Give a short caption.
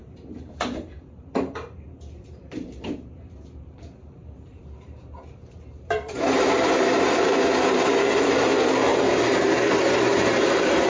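A few light knocks and clicks.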